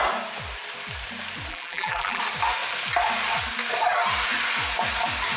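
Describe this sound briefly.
Goat meat sizzling in oil in an aluminium caldero, nearly dry after its water has cooked off, while a metal spoon stirs and scrapes it and knocks against the pot.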